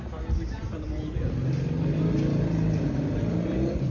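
A motor vehicle's engine running at a steady pitch, growing louder from about halfway through as it comes close. People's voices are mixed in, with a single knock near the start.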